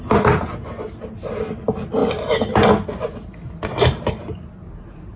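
Kitchen utensils knocking and scraping as a spoonful of ghee is added to biryani in a rice cooker pot: two sharp knocks close together near the start, another just before three seconds and one about four seconds in, with softer rubbing in between.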